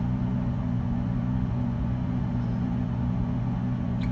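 Steady low hum of a running machine, several fixed low pitches held together without change, with a faint hiss over it. About four seconds in come a couple of light clicks of a metal spoon against a plate.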